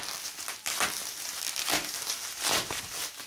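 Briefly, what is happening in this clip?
Bubble wrap crinkling and rustling as it is pulled and torn open by hand.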